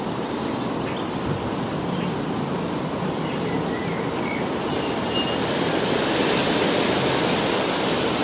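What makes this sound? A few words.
ambient noise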